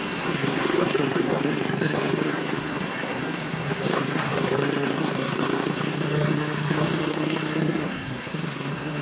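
A motor engine droning steadily, fading out about eight seconds in, with one sharp click about four seconds in.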